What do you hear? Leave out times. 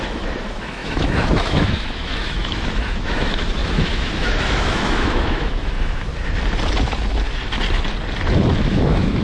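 Wind buffeting a bike-mounted camera's microphone, over the rumble and rattle of mountain bike tyres rolling fast over a gravel trail.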